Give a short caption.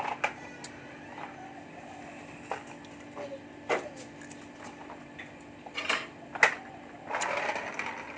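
Scattered sharp clicks and short rustling bursts as fruit is handled and eaten from a plastic plate, over a faint steady low hum.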